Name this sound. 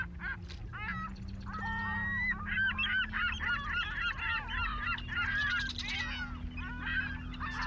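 bird flock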